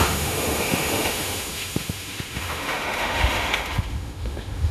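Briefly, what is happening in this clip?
Sliding glass balcony door being worked open: a quick series of clicks and knocks from the latch and frame.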